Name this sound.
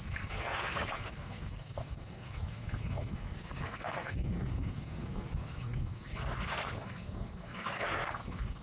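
waves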